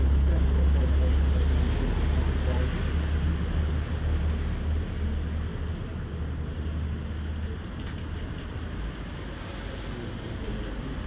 En terrasse, jour de pluie / Cornimont, France - En terrasse, jour de pluie.
Dans le cadre de l’appel à projet culturel du Parc naturel régional des Ballons des Vosges “Mon village et l’artiste”.